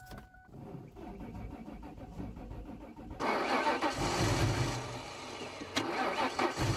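Ford Mustang GT's 4.6-litre SOHC V8 being cranked over on the starter without firing, for a compression test, with the valve cover off and the cam and rocker arms exposed. It turns over with an even rhythmic chug, and the crank is not all that strong. The cranking is heard much louder, close to the open engine, from about halfway.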